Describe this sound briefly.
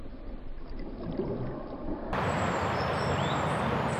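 Steady road traffic noise from a nearby road.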